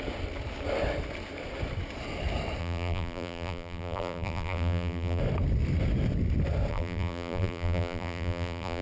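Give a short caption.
Mountain bike riding fast down a dirt singletrack: wind rushes over the microphone and the tyres run on the dirt. Now and then the bike gives a brief click or rattle.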